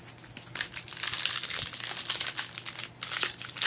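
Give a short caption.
Plastic trading-card pack wrapper being torn open and crinkled in the hands.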